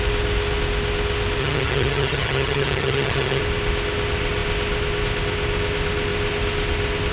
Lithuania, Utena, strange industrial sound
biking through the forest Ive heard this industrial sound